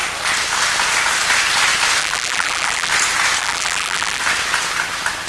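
Audience applauding, many hands clapping together, thinning to scattered claps near the end.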